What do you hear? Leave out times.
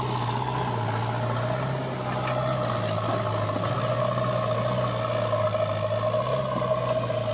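JCB 3DX backhoe loader's diesel engine running under working load, its pitch dipping now and then as the hydraulics take load, with a few sharp knocks from the digging gear.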